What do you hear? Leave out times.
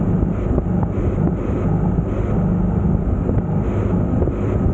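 Wind rushing over the microphone with a vehicle's engine running at a steady speed underneath, as on the open road.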